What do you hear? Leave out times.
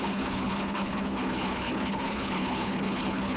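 Outboard motor running steadily on the trailer with its cowling off, the powerhead exposed; the pitch holds even with no revving.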